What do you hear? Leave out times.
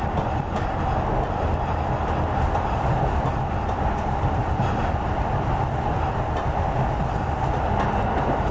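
Toei 10-300 series electric commuter train running steadily on the line, wheels on rail giving an even, unchanging rolling noise.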